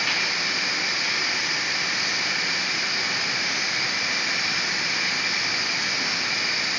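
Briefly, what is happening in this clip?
Electrostatic disk-bell paint spraying system running in its spray booth: a steady loud rush of air with a high whine, and a few faint clicks now and then.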